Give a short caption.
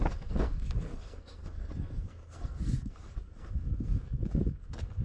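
Footsteps walking across a dirt and gravel yard, irregular crunching steps, over a steady low rumble.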